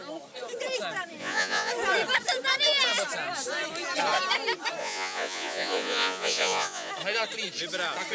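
A group of children talking and calling out at once, many voices overlapping in excited chatter.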